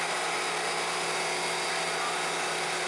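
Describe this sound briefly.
R68 subway train standing at a station platform, its equipment giving a steady hum.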